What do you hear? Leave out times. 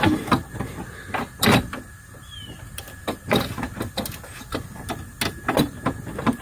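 Irregular clicks, knocks and rattles of a loose power-window regulator from a 2011 Buick Lucerne. The unplugged motor and its metal cable rail are being manoeuvred out through the inner door shell and knock against the door frame.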